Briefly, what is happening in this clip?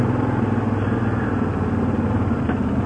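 ATV engine running steadily, with no revving or change in pitch.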